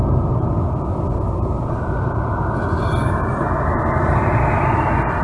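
Car driving on a wet road in the rain: steady tyre-and-road hiss with the low running noise of the car, the hiss growing brighter about halfway through.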